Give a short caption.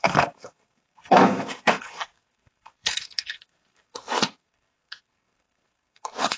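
Trading cards and card boxes being handled with scattered short taps and slides.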